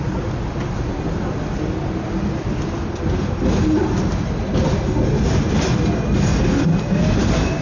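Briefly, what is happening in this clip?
Hong Kong double-decker tram running on street rails, heard from inside the car: a steady low rumble with clacks and knocks from the wheels on the track and faint thin squeals.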